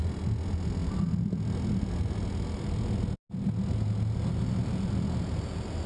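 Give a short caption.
Cockpit noise of a Learjet 45XR rolling along the runway: a steady low rumble from its twin Honeywell TFE731 turbofans and the wheels on the runway.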